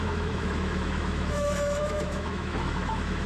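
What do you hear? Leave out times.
Caterpillar backhoe loader's diesel engine running steadily under the operator's seat as the machine is driven, its note shifting a couple of times.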